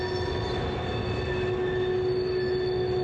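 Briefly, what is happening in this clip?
Long freight train on curving track: steel wheels squealing against the rails in several steady, overlapping tones that come and go, over the continuous low rumble of diesel locomotives.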